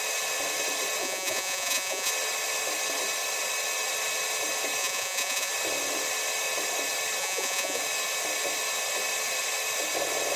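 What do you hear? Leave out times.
Steady fan and ventilation noise inside a spacecraft cabin: an even hiss with several steady high whining tones.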